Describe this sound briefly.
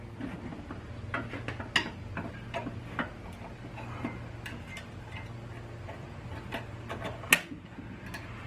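Small metal clicks and taps of a pick and parts against the 47RE transmission's aluminium case while a snap ring is worked into place, a few sharper knocks among them.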